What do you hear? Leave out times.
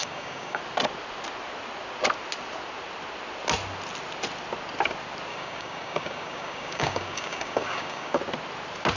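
Hatchet chopping a thin branch against a wooden stump: a string of sharp, irregularly spaced blade strikes into wood.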